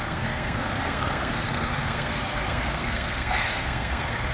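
Heavy container tractor-trailer's diesel engine running as the truck rolls slowly past at close range. A short hiss comes about three and a half seconds in.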